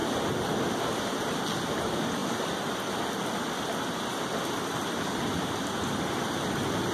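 Steady rain falling, an even continuous hiss with no distinct events.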